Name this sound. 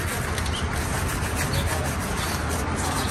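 street ambience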